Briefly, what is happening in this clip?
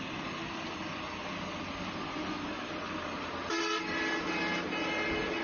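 Diesel truck engines running as loaded trucks climb off a ferry ramp.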